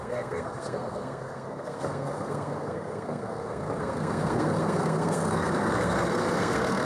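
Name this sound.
diesel railcar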